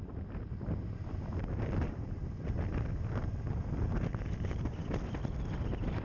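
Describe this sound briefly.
Wind rushing over a helmet-mounted camera's microphone on a moving motorcycle, with the motorcycle's engine running underneath.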